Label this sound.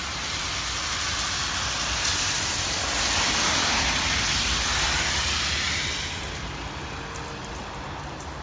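passing car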